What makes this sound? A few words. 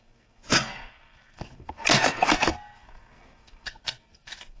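gunshot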